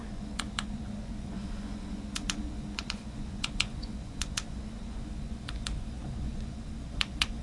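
Rubber keypad buttons on a BTECH DMR-6X2 handheld radio pressed one after another as a frequency is keyed in: about seven close pairs of faint clicks, a second or so apart.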